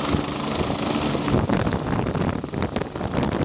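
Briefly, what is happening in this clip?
BK 117 twin-turbine helicopter's engines and main rotor running at high power as it lifts off and climbs away overhead.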